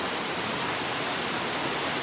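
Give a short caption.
Waterfall: water falling and splashing in a steady, even rush, hissy and bright rather than deep.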